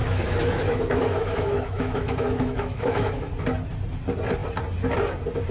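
Komatsu D41E crawler bulldozer working: its diesel engine runs steadily under a constant squeal, with irregular metallic clanks and rattles from the steel tracks.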